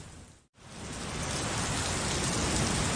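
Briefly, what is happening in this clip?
Heavy rain falling steadily.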